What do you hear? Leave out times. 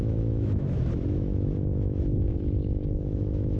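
Honda CBR150R's single-cylinder engine pulling through the gears under acceleration.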